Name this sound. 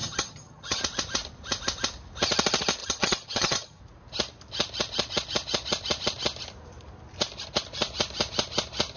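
airsoft rifle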